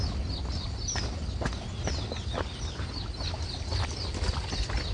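Footsteps on a trail, with small birds calling in many short falling chirps that come faster toward the end, over a steady high-pitched tone.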